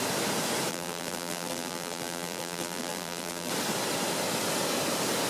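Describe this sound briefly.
Three-tiered waterfall pouring over rock ledges into a pool: a steady, unbroken rush of falling water.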